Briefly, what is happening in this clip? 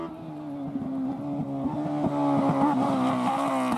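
BMW E30 rally car's engine under hard driving.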